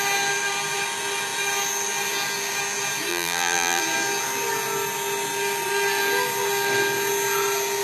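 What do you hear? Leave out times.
Multi-spindle CNC wood-carving router running, its spindle motors giving a steady whine made of several held tones.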